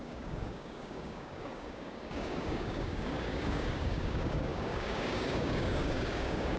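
Surf breaking and splashing against shoreline boulders, with wind buffeting the microphone. The surf gets louder about two seconds in, and there is one sharp click near the end.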